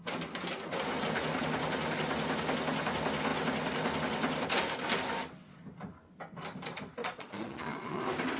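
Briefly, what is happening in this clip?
Epson EcoTank ET-8550 inkjet printer starting a print.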